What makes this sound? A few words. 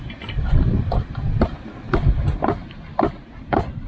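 nut cracking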